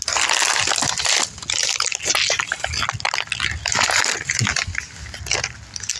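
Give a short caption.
Irregular crunching and crinkling close to the microphone: a crunchy snack being chewed and its packet handled.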